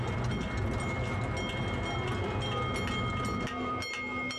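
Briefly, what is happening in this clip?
Gasoline-powered miniature train running along its track.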